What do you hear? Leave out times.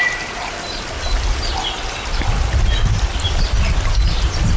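A burbling stream with small birds chirping over it.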